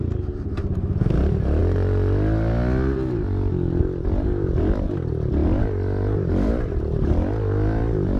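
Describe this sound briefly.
Kawasaki KLX 110's small four-stroke single-cylinder engine revving hard and backing off again and again while riding, its pitch repeatedly climbing and dropping.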